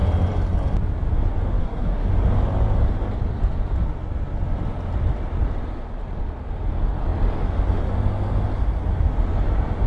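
Motor scooter riding at road speed in traffic: engine and road noise with a steady low rumble.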